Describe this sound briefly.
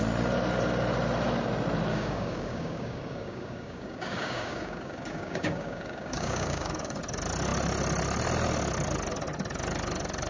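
Mahindra 575 DI tractor's four-cylinder diesel engine running while hauling a trolley loaded with earth.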